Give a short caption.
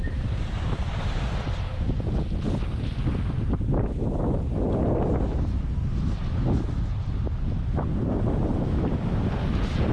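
Wind buffeting the microphone of a skier-worn camera, with skis hissing and scraping over groomed snow on a downhill run; a steady, loud rush that swells and eases as the skier turns.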